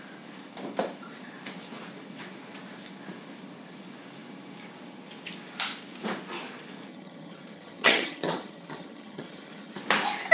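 Two boys scuffling and sparring on a hard floor: shoe scuffs and swishes of clothing and a swung cloth come in scattered short bursts, the loudest about seven and a half seconds in. A short vocal sound comes near the end.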